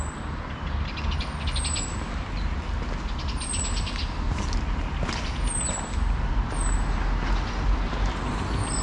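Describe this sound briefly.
City street ambience: a steady low rumble of traffic.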